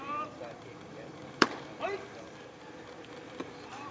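Baseball field sounds: voices calling out in the first half second and again around two seconds in, and one sharp crack about one and a half seconds in, the loudest sound.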